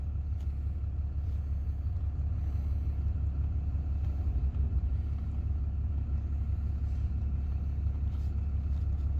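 Ram 2500 pickup's engine idling steadily, a low even rumble heard from inside the cab.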